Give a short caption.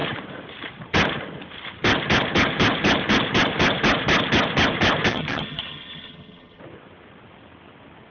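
Suppressed 12-inch POF-USA P308 gas-piston rifle in .308 firing.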